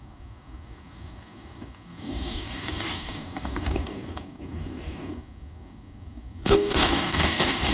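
A compound bow shot about two-thirds of the way in: one sharp, loud crack of the string and arrow release with a brief ring. It is followed by a couple of seconds of crashing and rustling in dry leaves as the hit buck bolts.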